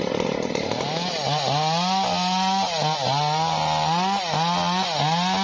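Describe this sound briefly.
Stihl MS 381 two-stroke chainsaw running at full throttle while cutting through a felled waru log.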